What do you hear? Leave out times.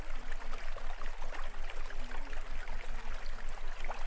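Steady rushing of running water, like a stream, over a low steady hum.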